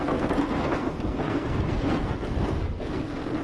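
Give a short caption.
A Rocky Mountain Blizzard 20 fat bike rolling on studded Vee fat tires over packed snow, with wind buffeting the microphone. Under a steady low hum there are scattered small knocks and rattles as the bike goes over bumps.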